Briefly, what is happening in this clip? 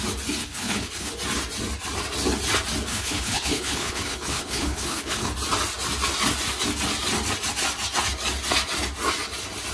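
A white rag rubbing back and forth over a river-rock pebble tile floor, wiping on stone sealer as a grout release before grouting.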